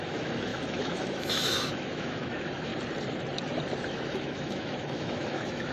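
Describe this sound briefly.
Steady rushing of river water flowing past, close to the surface.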